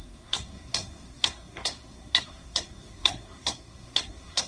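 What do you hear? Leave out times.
Hubert Herr one-day mechanical cuckoo clock ticking steadily.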